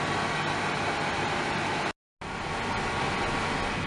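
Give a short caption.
Ultrasonic cleaning tank running, with water churning and a circulation pump motor humming, as a steady dense noise.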